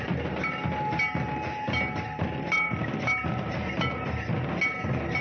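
Double-headed barrel drums of a Santhali dance troupe played in a steady, driving rhythm, with short high notes repeating on the beat and one note held for about two seconds near the middle.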